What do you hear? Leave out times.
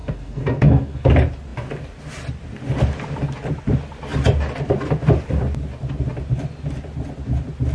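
Handling sounds of a plastic cat-flap frame being fitted into a cardboard box: irregular knocks, taps and scrapes of plastic against cardboard.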